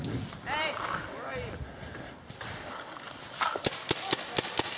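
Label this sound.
paintball gun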